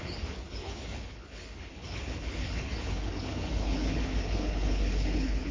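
Coal cars of a BNSF freight train rolling past with a steady rumble and brief high wheel squeals. About three and a half seconds in, the diesel locomotive at the rear of the train passes, and its low engine rumble is the loudest part. The rumble drops off near the end as the train clears.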